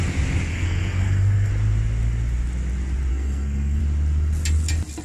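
Car engine running with a deep, low rumble, its pitch shifting slightly as it goes; it drops away near the end. A few sharp clicks come just before it drops.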